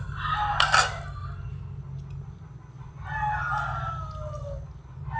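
Rooster crowing in the background, heard twice: the second crow is long and falls in pitch at its end. A sharp click comes about a second in.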